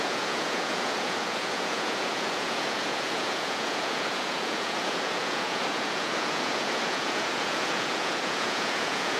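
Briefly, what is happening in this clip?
Ocean surf breaking and washing onto a beach, a steady unbroken wash of waves.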